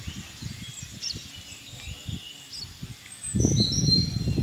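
Birds chirping in short, high calls, over a low rumble of wind on the microphone that grows much louder about two-thirds of the way in.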